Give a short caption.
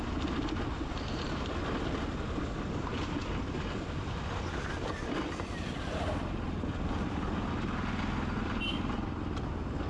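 Motorcycle engine running while riding a rough gravel road, with steady road and wind noise.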